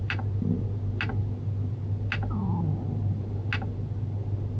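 Nerve conduction stimulator ticking once with each electrical pulse: faint, sharp single clicks about a second apart, five in all, as a series of repeated supramaximal stimuli is given to the median nerve to record F-waves.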